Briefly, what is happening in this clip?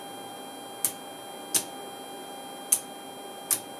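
Steady electrical hum with one clear tone from the Decca indicator running on its 400 Hz aircraft supply.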